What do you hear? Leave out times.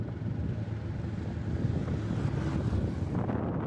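Wind rushing over the microphone, with engine and road noise from a moving vehicle.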